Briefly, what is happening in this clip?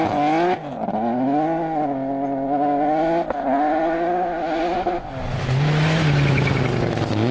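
Several rally cars at full throttle, one after another, starting with a classic Porsche 911's air-cooled flat-six. The engines rev up and drop again and again through gear changes and lifts for corners, with short lulls between cars.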